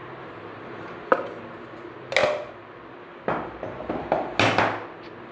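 A small wooden box and its contents being handled on a table: a lid lifted off and pieces set down, giving a few sharp knocks and clatters, with a cluster of them in the last two seconds.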